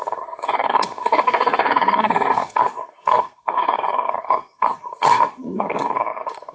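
Wooden rolling pin rolling out an oiled ball of dough on a round rolling board: a rumbling, grinding sound in several strokes of one to three seconds each, with sharp knocks between them.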